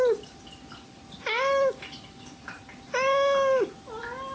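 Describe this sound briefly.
Domestic cat meowing over and over to beg for food.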